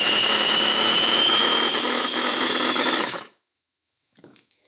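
Ninja electric food chopper running flat out on drained canned corn, a steady high motor whine over the whir of the blades. It stops about three and a half seconds in.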